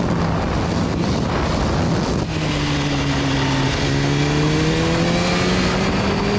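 BMW S1000RR inline-four engine running under way, heard over heavy wind rush on the on-board microphone. The engine note drops briefly about two and a half seconds in, then climbs slowly as the bike pulls through the bend.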